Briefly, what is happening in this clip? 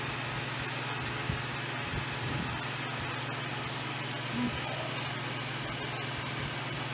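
A steady low hum in the room, with a few faint soft knocks and rustles as a crumbly butter, flour and sugar topping is scattered by hand from a stainless steel bowl onto a casserole dish.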